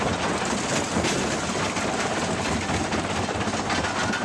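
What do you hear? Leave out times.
Fintec 1107 jaw crusher crushing limestone. The diesel power unit runs under load, and the swinging jaw gives a fast, even beat, mixed with the grinding and knocking of rock in the crushing chamber.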